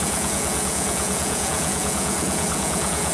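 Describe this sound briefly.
Band sawmill running and ripping a teak log lengthwise: a steady machine drone with a rapid, even low pulsing under a constant high hiss from the blade.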